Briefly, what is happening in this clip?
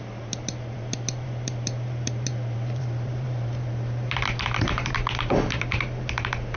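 Typing on a Leaven K620 compact mechanical keyboard fitted with lubed and filmed KTT Wine Red linear switches, PBT Cherry-profile keycaps, a three-layer tape mod and foam dampening.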